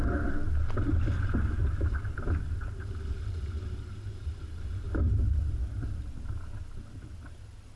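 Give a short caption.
Single racing scull being rowed.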